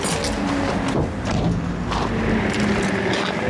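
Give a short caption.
Low, steady rumble of a vehicle with scattered clicks and knocks, heard from inside a van's cab with the driver's door open.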